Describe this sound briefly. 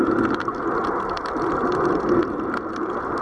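Underwater water noise picked up by a camera held below the surface.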